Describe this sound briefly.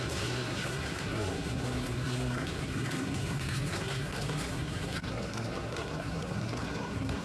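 Steady rain falling, with scattered drops ticking on nearby surfaces.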